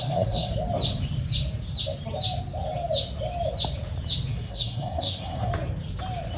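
Dove cooing in runs of short, rounded coo notes, with a high, falling chirp from another bird repeating about twice a second throughout.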